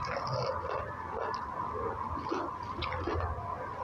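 Biting into and chewing a freshly fried Korean corn dog with a crispy breadcrumb crust: soft, irregular crunches and chewing sounds, with a few sharper crunches about a second in and again near the end.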